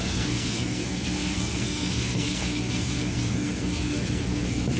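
Steady kitchen background noise: an even hiss with a low, steady hum beneath it, and a faint click about two seconds in and another near the end.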